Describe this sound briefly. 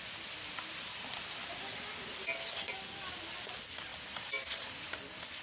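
Bathua (lamb's quarters) greens and green chillies sizzling in a hot metal wok with a steady hiss as steam comes off them.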